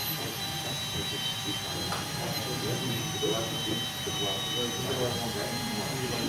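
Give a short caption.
High-speed electric rotary carving tool with a small bit, running steadily with a high whine while texturing hair detail into wood. Its pitch wavers slightly as the bit works.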